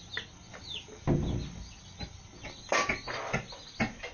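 Chickens clucking and peeping in short high calls that fall in pitch. There is a dull thump about a second in and a sharp knock near the middle, the loudest sound.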